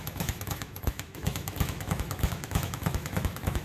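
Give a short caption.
Speed bag punched fast and continuously, the bag rebounding off its platform in a rapid, steady drumming of thuds.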